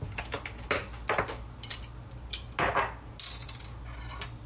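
Kitchen utensils and dishes clinking and knocking: a few light knocks, then a sharp metallic clink a little past three seconds in that rings briefly.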